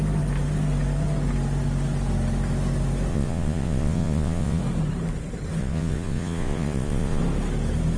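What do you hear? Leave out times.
A vehicle's engine running as it drives, heard from inside the cabin. Its note shifts as the throttle changes.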